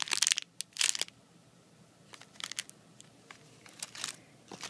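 Clear plastic wrapping crinkling as a wrapped squishy toy is handled and squeezed: several loud rustles in the first second or so, then scattered fainter crinkles.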